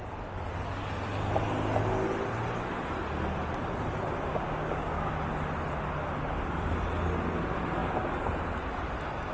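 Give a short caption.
City street traffic at an intersection: cars driving past with a steady rumble.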